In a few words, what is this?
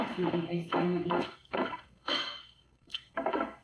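eating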